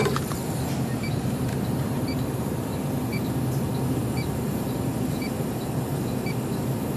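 Steady low hum from supermarket refrigerated display cases. Over it, a handheld refrigerant leak detector gives a short, faint high beep about once a second: the idle rate, with no refrigerant found (the display reads 0 ppm).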